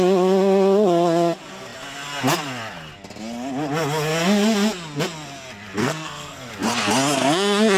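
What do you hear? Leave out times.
Two-stroke dirt bike engine revving in repeated bursts, its pitch wavering up and down.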